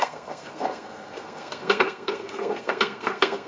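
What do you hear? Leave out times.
Hard plastic top cover of a Yamaha HPDI outboard being tugged and rocked, knocking and clicking as its front is worked loose from the rubber grommets that hold it on tight.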